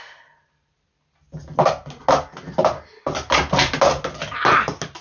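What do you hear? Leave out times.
A few light taps.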